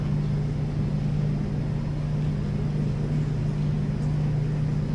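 Room tone of a large hall: a steady low hum with no other sound standing out.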